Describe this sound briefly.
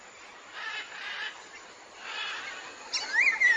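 Birds calling.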